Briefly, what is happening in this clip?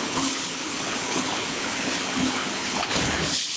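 Automatic wire mesh panel welding machine running, making a steady hissing, sizzling noise as it welds the mesh, with a few brief louder bursts of hiss.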